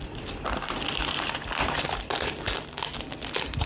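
Small clear plastic bags of acrylic diamond-painting drills crinkling as they are handled and sorted by hand. The crackling is irregular and starts about half a second in.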